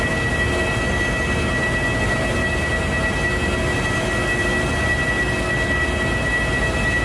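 Airbus A380's four jet engines on landing approach: a steady rumble with a constant high whine over it.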